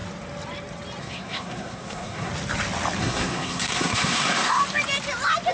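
A rider rushes down an inflatable water slide and splashes into its pool about four seconds in. Children's high voices follow the splash.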